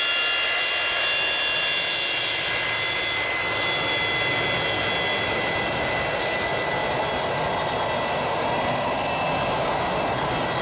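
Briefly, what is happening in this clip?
Boeing 727's three Pratt & Whitney JT8D turbofan engines running on the ground as the jet turns on the runway: a cluster of high whining tones over a steady jet noise.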